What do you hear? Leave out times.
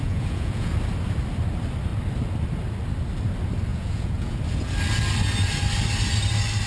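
Double-stack container train rolling past, its well cars giving a steady low rumble.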